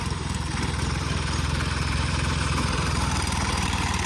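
Diesel engines of a Ford 3600 and a John Deere tractor running under load, chained back to back in a tug-of-war pull. The low, steady rumble grows gradually louder as they rev up.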